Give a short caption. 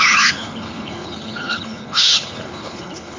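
A party of white-winged choughs calling.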